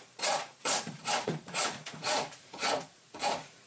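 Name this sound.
draw knife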